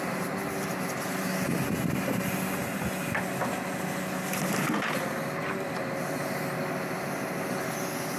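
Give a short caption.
Truck-mounted Epsilon timber crane working.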